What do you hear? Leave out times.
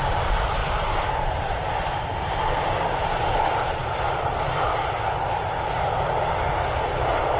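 Airbus A319 airliner's jet engines running as it rolls out along the runway after landing: steady jet noise with a strong band of engine whine, and a low rumble beneath.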